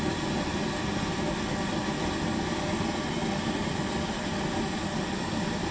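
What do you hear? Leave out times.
Rheem high-efficiency gas furnace running at main flame: a steady, even rumbling hum from its draft-inducer motor and lit gas burners, with no change.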